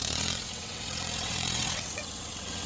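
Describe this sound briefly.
Diesel tractor engine labouring under a heavy pulling load.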